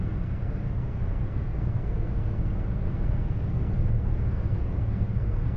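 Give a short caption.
Steady low rumble of tyres and engine heard inside a car's cabin while it cruises at highway speed, holding an even level throughout.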